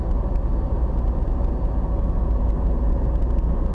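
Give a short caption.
Steady road noise inside a vehicle cruising on a paved highway: a continuous low rumble of tyres and engine with a faint, even hum above it.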